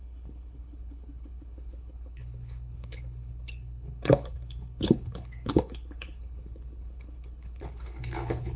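Olive oil poured from a bottle into a stainless steel pot, with three loud sharp clicks or knocks near the middle, and softer handling noise near the end.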